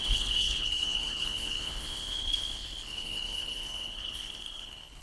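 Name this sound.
cricket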